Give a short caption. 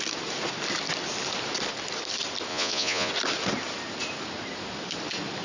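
A knife slitting the packing tape on a cardboard box: irregular scratches, ticks and tearing of tape.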